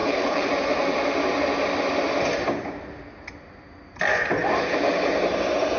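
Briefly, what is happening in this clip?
Kiheung KMB-U-6 milling machine running, its milling head and drive giving a steady mechanical hum with a constant tone.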